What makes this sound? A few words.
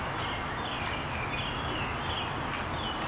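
bird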